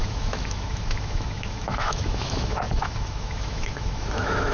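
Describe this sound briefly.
Small screws being driven with a Phillips screwdriver into a plastic servo mount: faint, scattered clicks and scrapes of the tool and screws on plastic.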